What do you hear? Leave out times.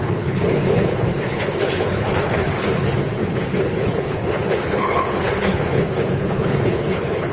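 Freight train tank cars rolling past at close range: a steady, loud rumble of steel wheels on rail with a rhythmic clickety-clack over the rail joints, and a few short wheel squeaks.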